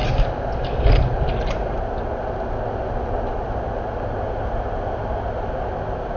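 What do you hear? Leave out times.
Car driving, heard from inside the cabin: a steady engine and tyre rumble that grows a little louder as the car picks up speed.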